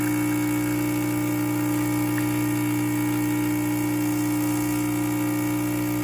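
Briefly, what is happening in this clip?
Gaggia home espresso machine's vibratory pump humming steadily while it pushes water through the puck, pulling a shot of espresso.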